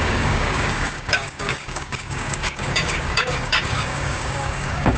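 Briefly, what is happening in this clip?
Fried rice frying in a wok with a steady sizzle, while a metal spatula clanks and scrapes against the wok in quick, irregular strikes.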